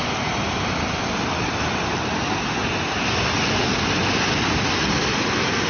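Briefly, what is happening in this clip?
Steady rush of sea surf washing against a sea wall, mixed with road traffic.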